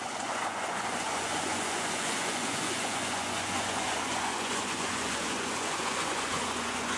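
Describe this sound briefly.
A lifted 4x4's engine running hard under load as it drives through deep mud and water, its tyres churning and splashing.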